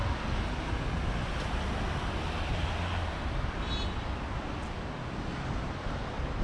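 Wind buffeting the microphone, a fluctuating low rumble over a steady outdoor rush of noise.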